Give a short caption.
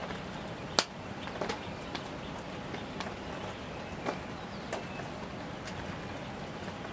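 Sharp single clicks, about twenty at irregular intervals and some in quick pairs, over a steady hiss of forest background with a few faint bird calls.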